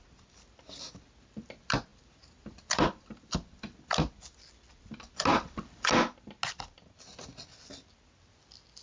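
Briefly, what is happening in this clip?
Clear purple slime with small white beads being pressed and folded by fingers, giving a series of about eight sharp squelching pops from trapped air.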